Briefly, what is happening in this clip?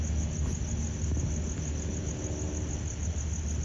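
Crickets trilling steadily in a high, fast-pulsing chorus, over a steady low rumble.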